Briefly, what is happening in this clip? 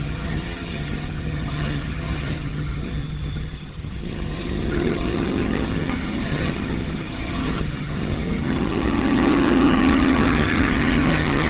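KTM four-stroke motocross bike ridden hard on a dirt track, its engine revving up and falling back again and again through corners and straights, heard from the rider's helmet with wind noise.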